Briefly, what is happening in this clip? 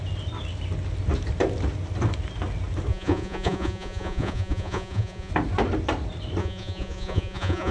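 Highland cattle hooves knocking and clattering irregularly on the metal floor and ramp of a livestock trailer as a cow steps out.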